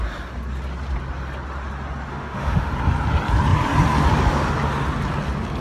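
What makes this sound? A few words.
wind noise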